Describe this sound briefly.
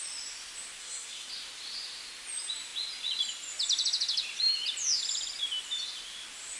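Birds chirping and singing, many short high calls and a few quick trills throughout, over a steady low hiss.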